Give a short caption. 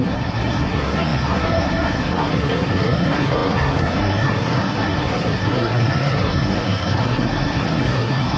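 Europa-Park monorail train running along its elevated track: a steady drive hum over rolling noise.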